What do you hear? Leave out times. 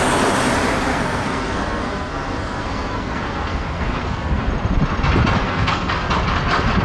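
Engine and road noise of a moving road vehicle heard from inside: a steady low rumble.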